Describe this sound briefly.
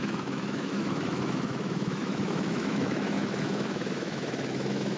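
Tour helicopter running close by with its rotor turning: a loud, steady rotor and engine drone with a thin high whine over it.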